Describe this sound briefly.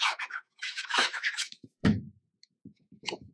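Cardstock and patterned paper handled on a cutting mat: scattered taps, clicks and rustles.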